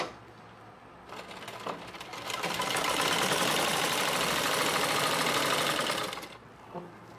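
Household sewing machine stitching, as elastic is sewn into a gathered waistband. It starts about one and a half seconds in, speeds up into a steady fast rattle and stops about six and a half seconds in, with a couple of light clicks before it starts.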